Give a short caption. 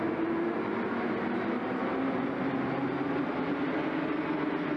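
Racing kart engines running on the track, several engines overlapping in a steady drone whose pitches drift slowly down and back up.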